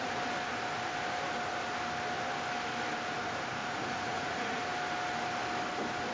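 NOSMA cabbage cleaning machine running: a steady, loud rush of blown air with a constant whine over it.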